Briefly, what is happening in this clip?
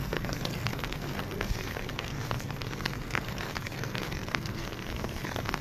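Steady rain falling on a paved lane: an even hiss with many small drop ticks.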